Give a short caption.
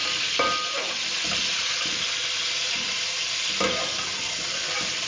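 Raw mutton pieces sizzling and frying in hot oil in a metal cooking pot, stirred with a slotted spoon.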